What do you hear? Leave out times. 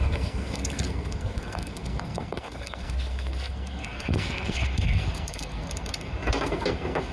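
Hand ratchet with a 10 mm socket and extension clicking in short runs as a bolt is undone, mixed with metal clinks and knocks from handling the tool.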